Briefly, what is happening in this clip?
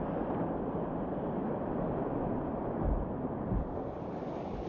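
River rapids rushing steadily.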